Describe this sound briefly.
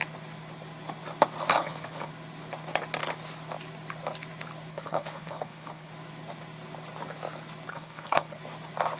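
Pembroke Welsh Corgi crunching food from an Aikiou plastic puzzle feeder.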